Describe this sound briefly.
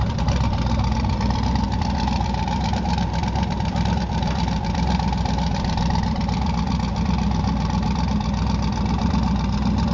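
Pontiac Trans Am WS6 drag car's V8 and the car in the other lane running at a steady low rumble in the lanes.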